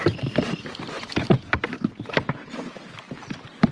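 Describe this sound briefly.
Several pigs eating bread: rapid, irregular chomping and snuffling mixed with their hooves knocking on wooden pallets.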